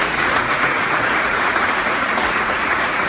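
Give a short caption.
Audience applauding steadily: a dense, even clatter of many hands clapping at the close of a speech.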